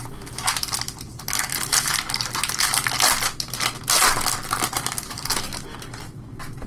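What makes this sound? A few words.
card pack wrapper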